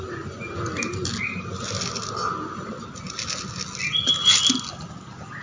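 Dry cat kibble rattling out of a small plastic bottle onto a tiled floor, loudest about four seconds in, beside a cat eating. A few short high chirps sound in the background.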